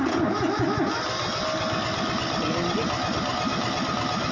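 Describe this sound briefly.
Kubota D950 three-cylinder diesel turned over by its starter motor: two short bursts.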